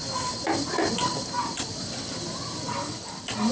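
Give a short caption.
Close-up eating sounds of a man eating rice and curry by hand: wet mouth clicks, lip smacks and chewing, with the fingers squelching through the rice.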